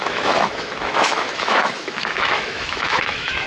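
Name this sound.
footsteps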